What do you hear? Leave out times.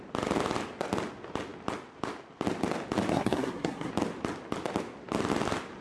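Fireworks going off in quick succession: many sharp bangs and crackles packed close together, swelling and easing in waves.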